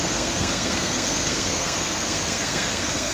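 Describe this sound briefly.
Heavy rain falling in a steady hiss.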